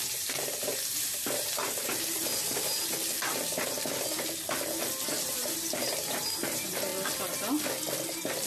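Green chillies and curry leaves sizzling in hot oil in a metal kadai, with a metal spatula scraping and knocking against the pan again and again as they are stirred.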